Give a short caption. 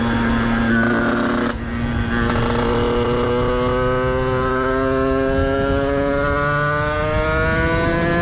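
Sherco 50cc supermoto's two-stroke engine, fitted with a Stage6 R/T kit, pulling on the road.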